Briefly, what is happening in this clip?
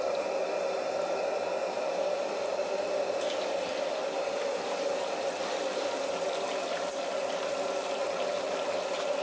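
Food deep-frying in a wok of hot oil, a steady loud sizzle and bubbling over a constant mechanical hum from the stove, with a few light clinks of a metal ladle and strainer in the wok.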